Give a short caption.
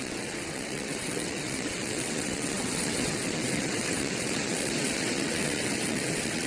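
Steady rushing noise of sea surf, an even hiss with no breaks.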